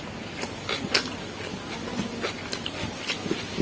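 Close-up chewing and biting sounds of a person eating by hand, a series of soft irregular clicks and crunches.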